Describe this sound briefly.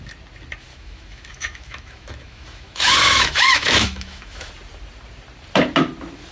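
Cordless Makita impact driver driving screws through a steel lathe faceplate into a cherry wood blank.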